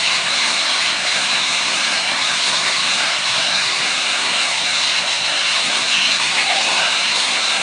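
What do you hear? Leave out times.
Small waterfall pouring into a plunge pool close by: a steady, loud rush of falling water.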